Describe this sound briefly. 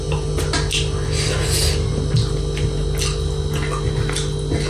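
Close-up eating sounds from a meal of fish curry and rice: scattered wet clicks and smacks of chewing and lips, at irregular intervals, over a steady low electrical hum.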